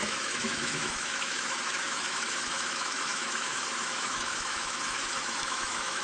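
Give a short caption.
Kitchen faucet running steadily, its stream falling on an African grey parrot and splashing into a stainless steel sink.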